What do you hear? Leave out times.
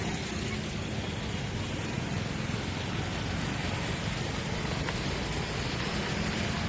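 Motorcycle engine running steadily while riding along a town street, a constant low rumble mixed with road and air noise on the microphone.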